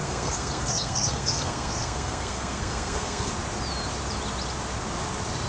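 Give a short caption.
A honey bee swarm clustered on a branch humming steadily.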